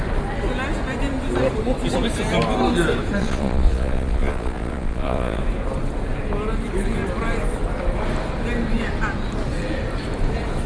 Ludwigsvorstadt-Isarvorstadt, Munich - Walking in the station
Hauptbahnhof, U Bahn, Line U5, Walking in the station
Munich, Germany, 6 May 2014, 21:18